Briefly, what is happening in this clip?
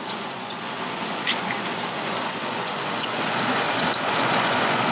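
Onions frying in oil in a pot on a gas stove.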